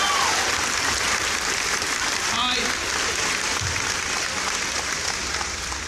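A large audience applauding, with a whoop near the start and a voice calling out briefly partway through; the clapping slowly fades.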